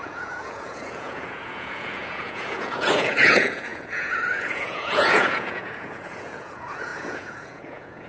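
Traxxas E-Revo electric RC monster truck running on dirt: motor whine and tyre noise build up, then two loud close passes about three and a half and five seconds in, with the whine sweeping in pitch, before it fades away.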